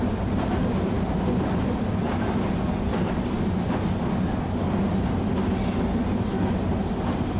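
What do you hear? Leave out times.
Steady running noise of a Nagoya Municipal Subway Higashiyama Line train heard from inside the car: a continuous low rumble of wheels on rails and running gear while the train travels between stations.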